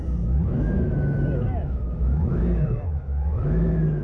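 Engine of a Ferrari-bodied water craft revving up and down repeatedly as it runs across the sea, its pitch rising and falling about once a second.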